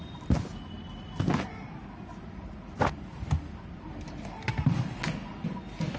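Irregular knocks and bumps, about six of them, the loudest about three seconds in and again about five seconds in, as things are handled and moved on a hard floor.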